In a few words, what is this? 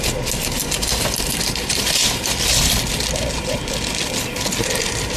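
guinea pig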